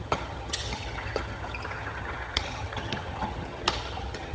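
Badminton rackets striking a shuttlecock in a fast doubles rally: several sharp hits spaced about a second apart, over a steady low hum.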